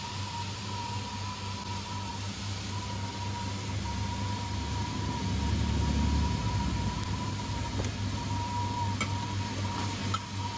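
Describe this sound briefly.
Pad thai noodles and egg sizzling on a large flat frying pan while metal spatulas stir and toss them.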